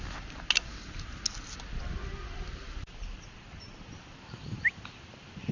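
Wind rumbling on the microphone, with a few light clicks in the first couple of seconds and a short rising bird chirp near the end.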